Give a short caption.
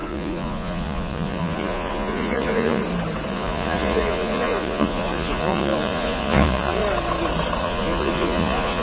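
Vehicles driving past on a street, engines running, with indistinct voices in the background.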